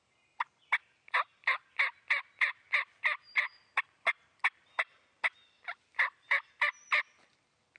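A long series of about twenty sharp turkey yelps, evenly paced at roughly three a second, with a short break partway through.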